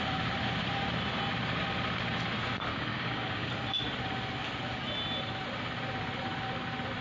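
Steady outdoor background noise, with a short sharp click about two and a half seconds in and a louder, ringing click a second later.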